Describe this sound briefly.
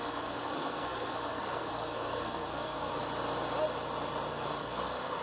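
Portable bandsaw sawmill running steadily: its gasoline engine holds an even speed while the band blade saws lumber from a poplar log.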